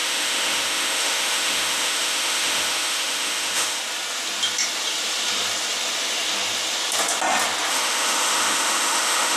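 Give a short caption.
Liquid sizzling and bubbling steadily in a hot saucepan, with a few sharp knocks of utensil on pan.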